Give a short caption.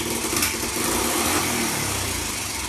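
1981 Honda Passport C70 (Super Cub) 72cc single-cylinder four-stroke being kick-started.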